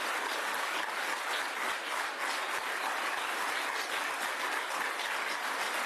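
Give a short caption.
An audience applauding steadily, a dense crowd of hand claps.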